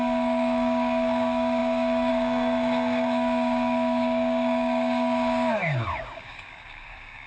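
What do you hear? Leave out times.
A small model airplane's propeller motor drones at a steady pitch, heard from on board.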